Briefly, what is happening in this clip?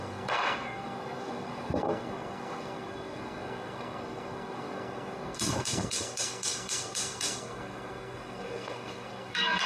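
Kitchen knife chopping potato on a cutting board.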